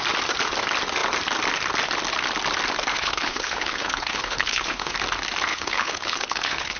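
A crowd of schoolchildren clapping together, a dense, steady round of applause.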